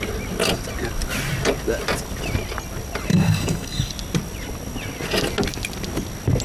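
Irregular knocks, clicks and low thumps of a largemouth bass being landed by hand in a fishing boat, as rod, reel and fish are handled against the boat. The sharpest knock comes about half a second in, with heavier thumps near the middle and toward the end.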